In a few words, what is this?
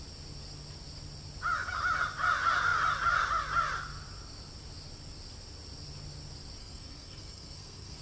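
animal call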